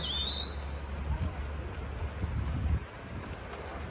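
Wind rumble on the microphone over a steady, noisy outdoor pool-deck background. A short, high, wavering whistle-like tone rises at the very start.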